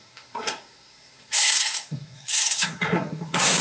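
Cordless ratchet running in two short bursts, then running steadily from about three and a half seconds in, as it drives in the bolts holding a dual-reservoir brake master cylinder to its mounting plate. A few faint clicks come in the first second.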